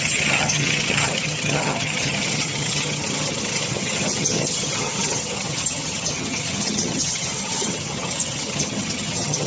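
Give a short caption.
Automatic facial tissue bundling machine and its conveyor running: a steady high hiss with frequent light, irregular clicks and knocks from the mechanism.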